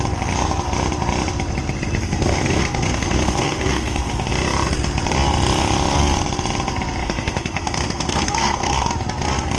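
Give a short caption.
Motorcycle engines running, heard from the camera rider's own bike, with the engine note rising and falling as the throttle changes; a small Mobylette moped engine runs alongside.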